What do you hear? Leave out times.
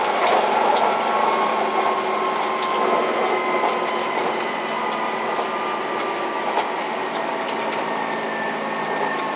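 JR Shikoku 2000-series diesel tilting express railcar heard from the cab, slowing for a station stop. Its running noise carries several whining tones that fall steadily in pitch as it slows.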